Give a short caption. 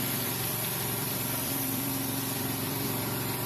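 Pressure washer running steadily: a constant motor hum under the hiss of water jets from a rotary surface cleaner being pushed over brick paving.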